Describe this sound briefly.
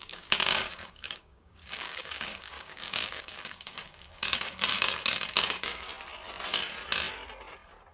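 Plastic sweets bag crinkling as it is handled and torn open, crackling in stretches with short pauses between.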